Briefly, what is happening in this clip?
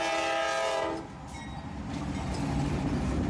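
CSX freight locomotive's multi-chime air horn sounding a long blast, a short one and another long blast.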